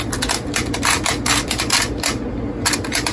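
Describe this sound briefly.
A Rubik's Clock puzzle being turned fast by hand: bursts of rapid clicking from its dials and pins.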